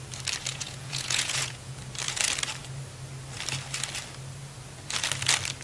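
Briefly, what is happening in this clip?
Thin plastic shopping bag crinkling in irregular short bursts as a kitten paws and bats at its handles.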